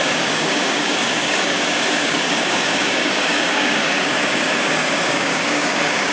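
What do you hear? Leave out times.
Rubber hose extrusion line running.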